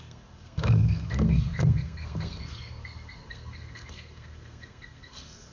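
A few knocks and rustles about half a second in, the loudest sound here, while an animal outside gives a rapid run of short, evenly repeated chirps for several seconds.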